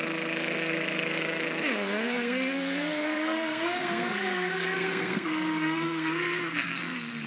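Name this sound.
ATV engine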